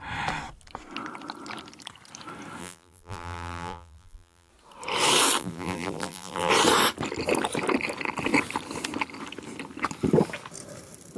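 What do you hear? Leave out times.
Melted raclette cheese scraped off the heated wheel with a knife and dropping onto food, with wet, sticky sounds, alongside close-up eating sounds of cheese-covered tteokbokki.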